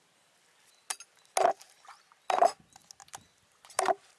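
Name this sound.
chopping board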